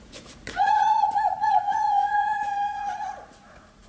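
Puppy giving one faint, high whine of about two and a half seconds, wavering at first, then holding steady before fading.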